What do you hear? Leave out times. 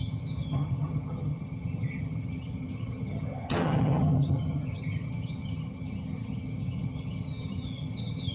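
Small birds chirping in quick, repeated high calls over a steady high insect drone.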